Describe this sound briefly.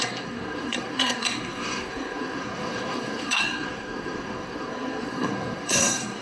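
Steel and fiber clutch discs being laid one by one onto the over/under powershift clutch pack of an Oliver 1855 tractor, giving irregular sharp metallic clinks.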